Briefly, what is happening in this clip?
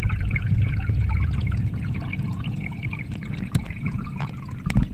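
Water moving in a fish tank, heard from a camera in the water: a steady low rumble with faint trickling.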